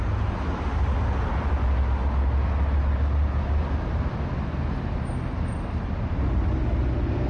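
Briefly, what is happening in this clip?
Road traffic noise from cars on a city street, under a loud, steady low rumble.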